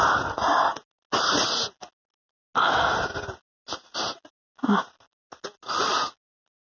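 A person's breathy, wheezing vocal sounds close to the microphone, in short bursts with silent gaps between them.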